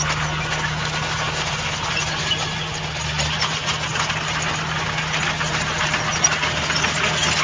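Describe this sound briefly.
A 5-ton dump truck's diesel engine running steadily while its tipper bed is raised and the load of soil is dumped.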